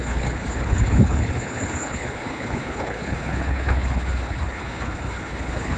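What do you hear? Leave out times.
A heavy diesel engine runs steadily at low revs.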